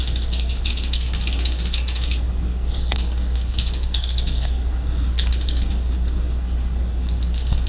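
Computer keyboard typing: a fast run of keystrokes for about two seconds, then a single louder click, then short runs of keystrokes, over a low steady hum.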